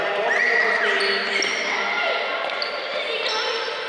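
Children's voices overlapping and echoing in a large gym hall, with sneakers squeaking and scuffing on the wooden floor as they move about.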